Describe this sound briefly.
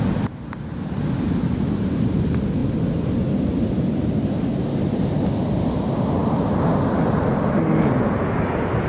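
Ocean surf breaking, with wind rumbling on the microphone.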